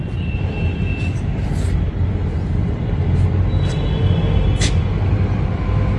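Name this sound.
traffic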